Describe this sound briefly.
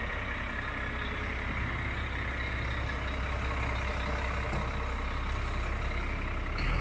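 DAF CF75.310's 310 bhp turbo diesel engine idling with a steady low hum.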